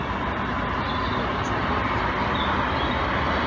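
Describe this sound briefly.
Distant, steady rumble of a DB class 425 electric multiple unit running along the tracks far below, growing slowly louder.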